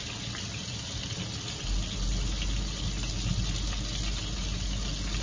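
Shrimp frying in a pan of hot oil, a steady sizzling hiss.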